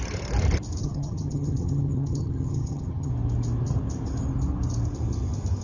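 Hummingbirds hovering at a nectar feeder: a steady low wing hum with many quick, faint high clicks. It begins abruptly about half a second in, after a moment of open outdoor noise.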